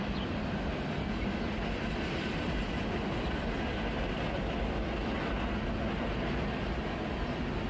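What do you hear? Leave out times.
Freight train cars rolling past: a steady rumble and rattle of steel wheels on the rails.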